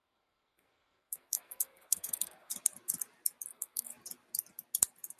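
Rapid, irregular clicking at a computer, starting about a second in, with one louder click near the end.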